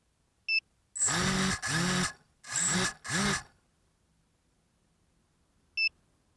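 ZMR250 racing quadcopter's brushless motors and props spinning up in four short throttle blips, in two pairs, each a quick rise and fall in pitch with loud whooshing prop noise. A short high beep sounds just before them and another near the end.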